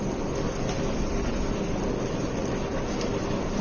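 Puris deep-frying in very hot oil in an iron kadai: a steady sizzle with light crackles as the slotted spoon bastes them and they puff up.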